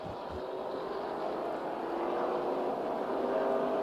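NASCAR Sprint Cup stock car's restrictor-plate V8 running flat out in the pack, heard through its in-car camera as a steady drone with a few held tones, slowly growing louder.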